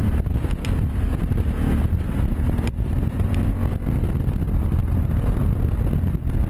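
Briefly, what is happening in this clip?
Honda Varadero V-twin motorcycle engine running at road speed, under steady wind rush on the microphone.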